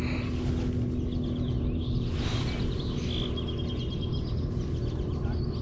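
Steady low hum over outdoor marsh ambience, with a short, faint high bird chirp about three seconds in.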